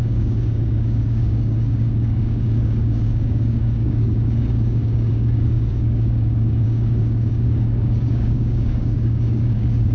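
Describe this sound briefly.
Car cruising steadily on a sealed highway, heard from inside the cabin: a steady low engine drone over an even rush of tyre and road noise.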